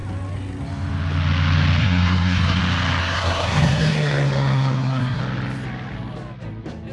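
P-51 Mustang's piston engine and propeller passing in a low flyby: the sound swells about half a second in, stays loud for several seconds with its pitch dropping as the aircraft goes by, and fades near the end.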